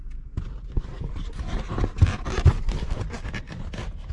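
Polystyrene crash-protection foam block scraping and creaking against the dashboard plastics as it is pushed into place, with a run of small knocks.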